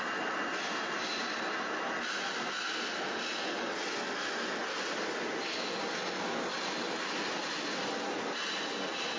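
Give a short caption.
Handkerchief tissue paper converting machine running at production speed: a loud, steady mechanical clatter with a fast, continuous rattle of ticks and a faint high whine.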